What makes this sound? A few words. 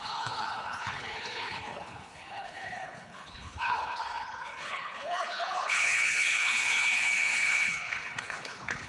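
scoreboard buzzer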